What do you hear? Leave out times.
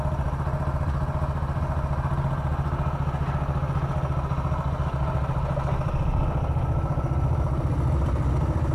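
Hero Honda Splendor Plus single-cylinder four-stroke motorcycle engine running after a rebuild with crank repair and new piston rings.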